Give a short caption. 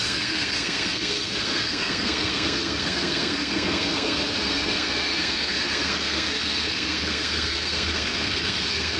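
Cars of a CPKC freight train (hopper cars, boxcars and tank cars) rolling past close by: steel wheels running on the rails, steady and loud.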